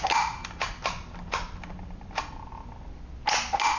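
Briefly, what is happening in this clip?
Dymo Omega hand-held embossing label maker in use: sharp plastic clacks in irregular groups as the character wheel is turned and the handle squeezed to punch letters into the label tape.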